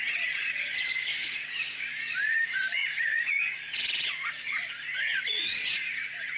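Birds chirping faintly: a scatter of short chirps rising and falling in pitch, over a faint steady low hum.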